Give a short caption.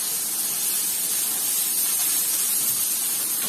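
Onion and carrot frying in oil in a pan: a steady sizzle.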